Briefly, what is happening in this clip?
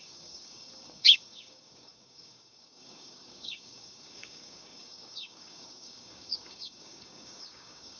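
Small songbirds chirping at a seed feeder: short, sharp single chirps scattered through.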